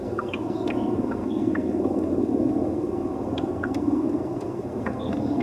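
Helicopter flying overhead: a steady low drone, with a few faint bird chirps over it. The drone cuts off suddenly near the end.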